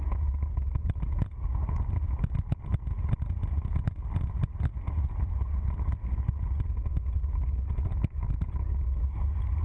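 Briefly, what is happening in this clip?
Mountain bike riding fast over a rough dirt trail, heard from a handlebar-mounted camera: a steady low wind rumble on the microphone with frequent rattles and knocks from the bike jolting over bumps.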